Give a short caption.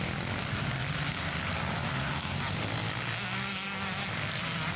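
Several motocross bikes' engines running hard and revving as the bikes race past on the dirt track, their pitch rising and falling with the throttle, with more bikes running further off.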